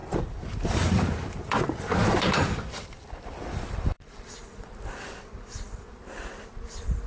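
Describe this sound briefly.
Honey bees buzzing around an open hive, over low wind rumble and rustling.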